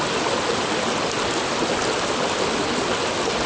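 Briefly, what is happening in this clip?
Mountain stream flowing over rocks.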